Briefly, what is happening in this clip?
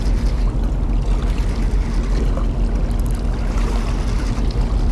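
Steady low rumble carrying a constant hum, as from a distant engine.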